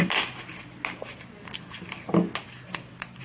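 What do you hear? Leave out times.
Soft pink slime being squeezed and pressed between the hands, giving faint irregular clicks and pops. A quiet start.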